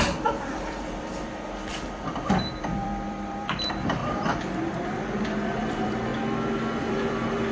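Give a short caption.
Office colour photocopier making a one-page full-colour copy.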